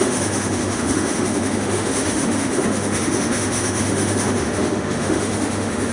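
Steady scribbling of a colouring pen on a cardboard cut-out, colouring it in red.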